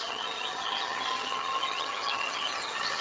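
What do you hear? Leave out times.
Electric multiple unit local train pulling away, its traction motors making a faint, wavering whine. Birds chirp throughout.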